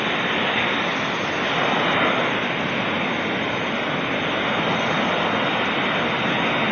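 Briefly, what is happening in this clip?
Ocean surf breaking and washing up a sandy beach.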